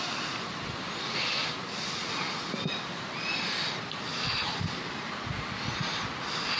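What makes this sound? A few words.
bird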